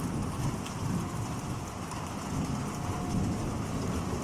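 Heavy rain pouring down in a thunderstorm, with a continuous low rumble of thunder underneath the hiss of the rain.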